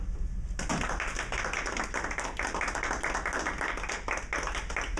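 A small audience clapping, starting about a second in and stopping shortly before the end.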